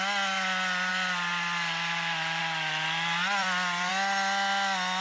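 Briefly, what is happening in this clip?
Husqvarna 560 XP two-stroke chainsaw at full throttle, cutting a felling notch into a standing tree trunk. Its pitch holds steady under load, with brief dips a few times.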